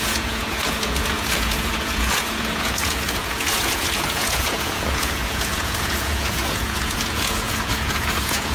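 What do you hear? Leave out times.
A steady machine hum with a constant low tone, with scattered short clicks and rustles of plastic packaging film being cut and handled while it is threaded into a vertical packing machine.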